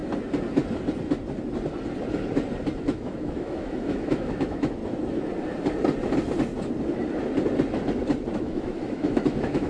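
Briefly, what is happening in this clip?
Heritage steam train passing under a bridge.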